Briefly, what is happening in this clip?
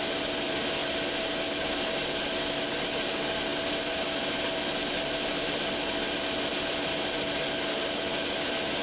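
12 V diesel air heater running, its blower fan giving a steady whir with a constant hum.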